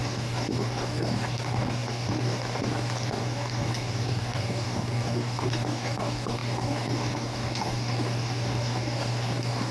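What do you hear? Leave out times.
Hoofbeats of a young reining-bred horse cantering loose on soft dirt footing, irregular dull thuds with an occasional sharper knock.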